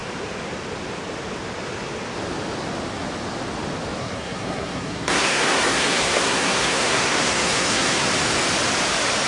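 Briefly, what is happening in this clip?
Water rushing through the gates of a river dam and churning over the concrete baffle blocks below.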